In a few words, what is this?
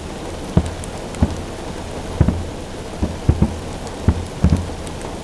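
fireworks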